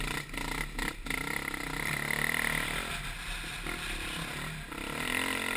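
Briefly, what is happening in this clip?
Dirt bike engine revving up and down as it climbs a rough, muddy trail, with the bike clattering over the ground.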